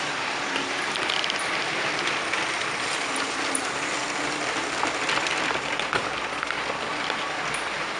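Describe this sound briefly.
Lego trains running on plastic track: a steady rolling hiss with a handful of sharp clicks.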